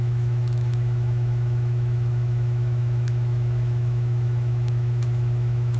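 A steady low hum with a fainter higher tone above it, unchanging throughout, and a few faint light clicks from sequins and a small plastic glue cup being handled on the table.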